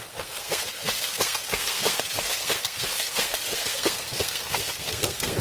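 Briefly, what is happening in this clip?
A dog swimming and splashing heavily, its front legs slapping the water's surface in a continuous run of rapid splashes.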